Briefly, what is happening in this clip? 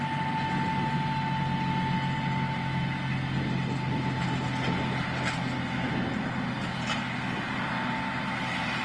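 John Deere 8370RT track tractor and its 24-row 1775NT planter running steadily while planting.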